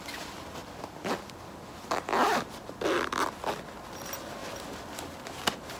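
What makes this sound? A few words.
zipper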